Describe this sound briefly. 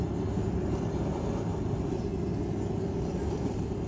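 Steady road noise of a moving car heard from inside the cabin: tyre and wind rumble, heaviest in the low range, with no breaks.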